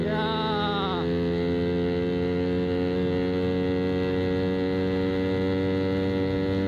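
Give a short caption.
Suzuki Satria FU's single-cylinder engine running loud and steady through a KAU Mahachai racing exhaust while the bike is ridden.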